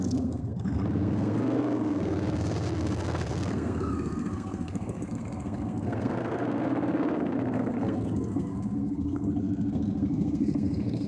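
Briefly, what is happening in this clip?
Motorcycle engine running at low riding speed, with a steady low drone under a rush of wind noise.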